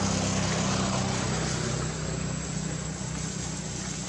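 An engine droning steadily, loudest about half a second in and slowly fading, with a thin steady high whine above it.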